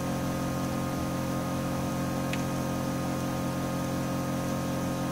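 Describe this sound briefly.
Steady electrical hum with an even hiss from a running egg incubator, unchanging throughout.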